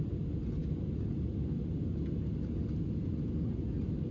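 Steady low rumble inside the cabin of an Airbus A320-216 in its climb after takeoff: the CFM56 turbofan engines and the airflow over the fuselage, heard from a window seat behind the wing.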